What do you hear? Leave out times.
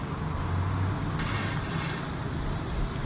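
Hands handling a power steering pump and its metal high-pressure line under the hood: rustling and small knocks.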